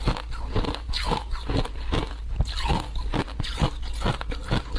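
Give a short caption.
Frozen shaved ice being bitten and chewed close to a clip-on microphone.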